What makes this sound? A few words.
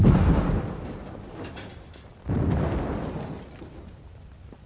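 boom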